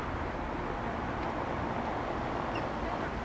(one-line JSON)
{"title": "Berlin: Vermessungspunkt Maybachufer / Bürknerstraße - Klangvermessung Kreuzkölln ::: 08.10.2010 ::: 10:35", "date": "2010-10-08 10:35:00", "latitude": "52.49", "longitude": "13.43", "altitude": "39", "timezone": "Europe/Berlin"}